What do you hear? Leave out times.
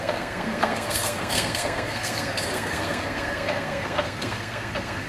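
Pepper robot's motorised omniwheel base driving along the floor.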